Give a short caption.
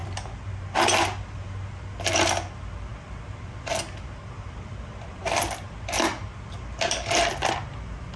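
Loose metal bolts and small hardware clinking and rattling as someone rummages through a parts bin for the tensioner bolts, in irregular sharp clinks spread throughout. A faint steady low hum runs underneath.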